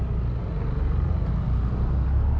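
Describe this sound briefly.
Street traffic.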